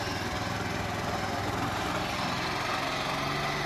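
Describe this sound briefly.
Small single-cylinder engine of a power weeder running steadily while it pulls a trolley loaded with bricks.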